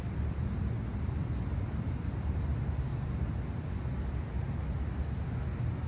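Steady low outdoor rumble with no distinct events, carrying a faint, regular high-pitched ticking about three times a second.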